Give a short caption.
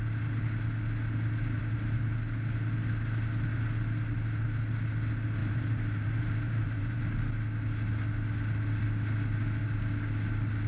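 Motorcycle engine running steadily at cruising speed, heard from a camera mounted on the bike, over a constant rush of wind and road noise.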